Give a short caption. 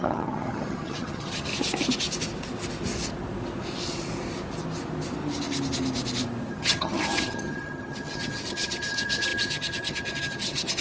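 Paintbrush scrubbing wet watercolour paint across thin paper in runs of quick repeated strokes, faint.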